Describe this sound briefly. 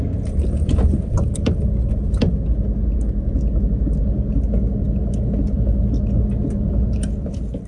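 Cabin rumble of a van driving over a rough dirt track.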